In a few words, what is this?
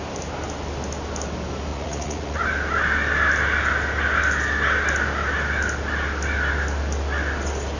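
bird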